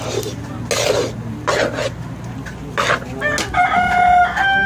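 A metal spoon scrapes against a wok several times as thick jackfruit jam is stirred. About two-thirds of the way in, a rooster crows, one long, held call that is the loudest sound.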